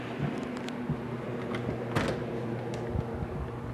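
Rubbing and clicking of a phone being handled while carried, with one louder knock about two seconds in, over a steady electrical-sounding hum.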